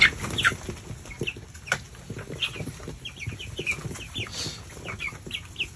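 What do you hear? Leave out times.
A flock of young chickens peeping and chirping, many short high calls overlapping without a break.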